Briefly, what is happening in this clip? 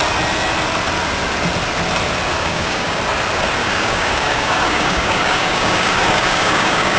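N-gauge TOMIX JR 500 series Shinkansen model running on its track: a steady running noise of the small motor and wheels.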